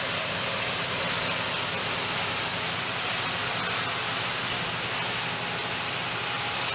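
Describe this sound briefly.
PALESSE GS12 combine harvester running steadily with its Slovianka UAS-7 stripper header harvesting wheat at low speed.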